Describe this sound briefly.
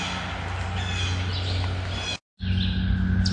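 Songbirds singing in woodland.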